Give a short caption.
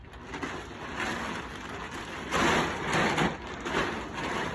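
A thick 5-mil plastic tarp crinkling and rustling in irregular bursts as it is unfolded and spread out.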